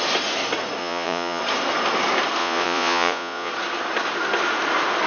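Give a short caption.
Freight train rolling past: a covered hopper and tank cars on steel wheels, clicking over rail joints, following the trailing end of a diesel locomotive.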